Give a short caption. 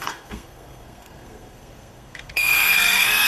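A few clicks.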